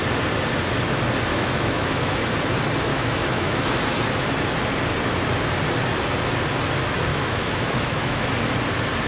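Hand-held welding arc running along an aluminium pressure-vessel seam: a steady hiss with a low hum underneath.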